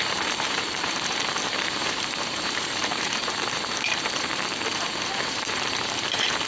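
Pot of ramen boiling on a camping stove: a steady sizzling bubble with scattered small pops.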